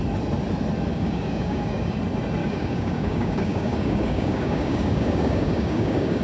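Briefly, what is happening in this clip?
Mixed freight train rolling steadily through a grade crossing: the even rumble and clatter of the cars' wheels on the rails as car after car passes close by.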